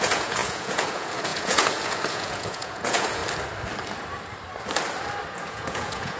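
New Year's fireworks and firecrackers going off across the city: about five sharp bangs at irregular intervals, the loudest about one and a half seconds in, over a steady din of distant noise.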